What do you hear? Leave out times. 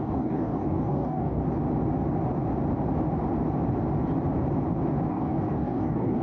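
Steady cabin noise of a Boeing 737 MAX 8-200 in flight, the LEAP-1B engines and rushing air heard at a window seat as a deep, even roar.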